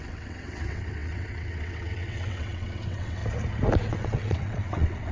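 Kubota L2050 compact tractor's small diesel engine idling with a steady low rumble, with a sharp knock about four seconds in and a lighter one a second later.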